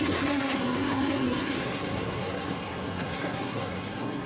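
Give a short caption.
Diesel freight locomotive running.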